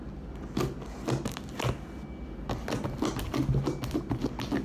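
Slime being pressed and poked with hands and fingers, giving off sticky pops and clicks: three separate pops in the first two seconds, then a fast run of many small crackling pops through the second half.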